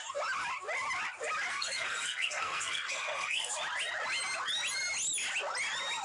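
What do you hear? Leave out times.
A large herd of guinea pigs squeaking all at once: a dense, unbroken chorus of short rising and falling squeals and whistles.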